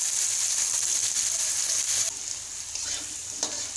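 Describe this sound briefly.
Potato wedges sizzling as they fry in oil in a metal wok, with a metal spatula now and then scraping and turning them.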